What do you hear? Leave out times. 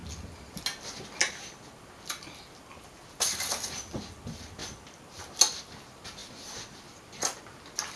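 Scattered clicks and knocks of food and a plate being handled at the table during a seafood-boil meal.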